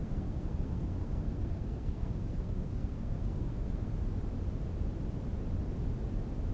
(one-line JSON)
{"title": "Lithuania, Kaciunai mound, in the foxhole", "date": "2011-06-25 15:50:00", "description": "I put the mikes into empty foxhome on the mound. Sounds are: wind outside and tractor in the distance", "latitude": "55.44", "longitude": "25.71", "altitude": "172", "timezone": "Europe/Vilnius"}